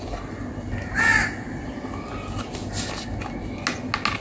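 A crow caws once, about a second in. Near the end come three or four sharp clicks as the white plastic base of an outdoor wall light is pressed and fitted against the wall.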